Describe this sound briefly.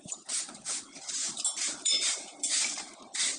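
Short-handled straw hand broom (jhaadu) sweeping dust on a concrete floor.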